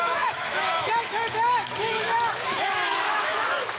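Many voices shouting and talking at once across a large echoing hall, the overlapping calls of a tournament crowd with no single clear speaker.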